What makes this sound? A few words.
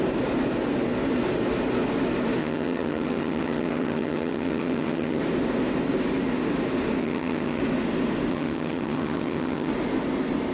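vehicle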